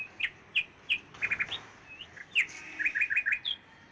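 Birds chirping: a scatter of short, high chirps, with quick runs of three or four notes about halfway through and again near the end.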